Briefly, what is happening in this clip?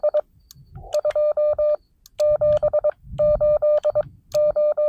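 Morse code from the Xiegu X6100 transceiver: a single steady mid-pitched note keyed on and off in quick dots and dashes, in groups separated by short pauses. Several brief bursts of radio static fall between the groups.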